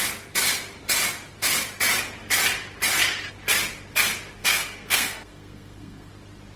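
Aerosol spray-paint can sprayed in short, rapid bursts, about two to three a second, each a quick hiss. The spraying stops about five seconds in, leaving only faint background hiss.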